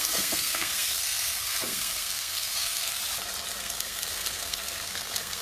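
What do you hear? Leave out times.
Onion, garlic and spices frying in oil in a clay pot, with a spatula scraping and tapping against the pot.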